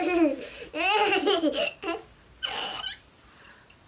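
A toddler's high-pitched laughter and babbling, in three short bursts of wavering pitch over the first three seconds.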